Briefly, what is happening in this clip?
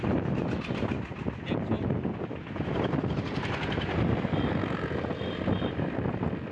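Loud wind buffeting on the phone microphone while riding along a road, a continuous low rumbling rush.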